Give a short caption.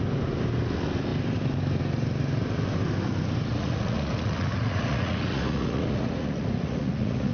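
Road traffic: car, motorcycle and truck engines running steadily as vehicles move past, with no pause in the noise.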